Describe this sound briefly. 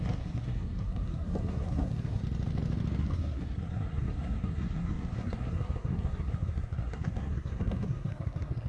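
Kawasaki Vulcan 900's V-twin engine running as the motorcycle cruises at low speed.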